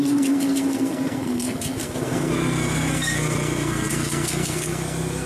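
An engine running steadily. Its note drops to a lower, fuller hum about two seconds in and then slowly fades, with scattered light clicks over it.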